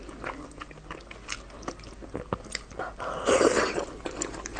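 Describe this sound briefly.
Close-miked eating: several loud slurps of wide glass noodles in a thick sauce, with wet chewing and mouth clicks in between.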